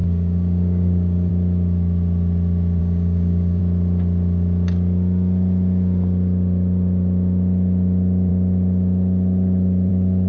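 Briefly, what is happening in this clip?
Clicks and knocks as a racing harness is buckled.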